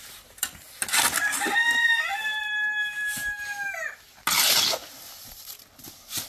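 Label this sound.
rooster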